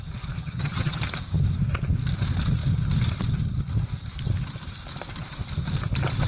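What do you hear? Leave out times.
Wind buffeting the microphone in a heavy low rumble, over the rattle and clatter of a mountain bike, its chain and frame, as it descends a rough dirt trail.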